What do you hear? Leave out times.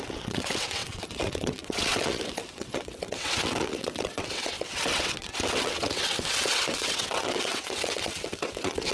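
Many consumer fireworks going off together: a dense, irregular run of bangs, pops and crackling from aerial bursts and spark fountains, with no pause.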